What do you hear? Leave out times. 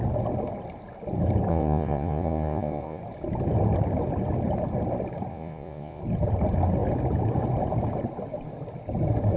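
Underwater breathing from a diver's air supply close to the camera.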